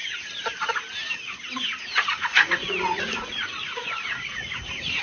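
A flock of local-breed chickens calling together: many short overlapping clucks, with quick higher-pitched calls over lower ones.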